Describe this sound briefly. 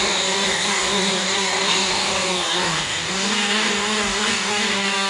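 Hubsan Zino quadcopter's motors and propellers giving a steady multi-toned whine as it lands on its pad.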